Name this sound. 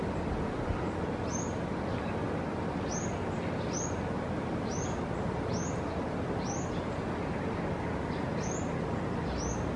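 bird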